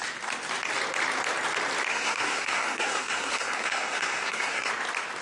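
Audience applauding: a dense patter of claps with a few louder single claps standing out about three times a second, easing off near the end.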